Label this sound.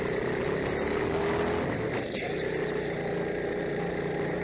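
go-kart engine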